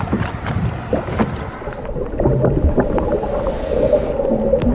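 Water slapping against a small anchored boat, with wind buffeting the microphone and scattered knocks. About two seconds in the sound turns muffled as the camera goes under the water.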